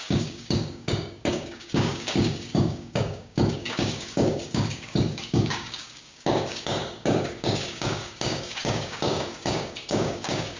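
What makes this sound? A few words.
hammer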